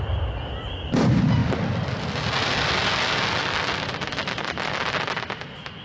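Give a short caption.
A 4-inch aerial firework shell. The rumble of its launch fades as it climbs.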